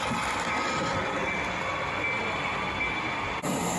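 Model passenger cars rolling past on the layout track: a steady rolling rumble of metal wheels on rail, with a few faint high squeaks. The sound changes abruptly a little after three and a half seconds.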